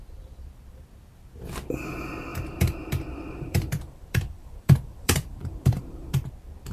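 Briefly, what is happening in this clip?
Keystrokes on a computer keyboard.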